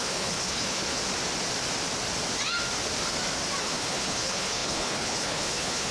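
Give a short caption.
Creek water rushing steadily over the falls and cascades beside the water mill.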